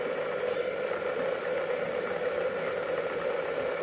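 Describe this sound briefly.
Model steam launch's vertical twin-cylinder steam engine running steadily under steam during a test run.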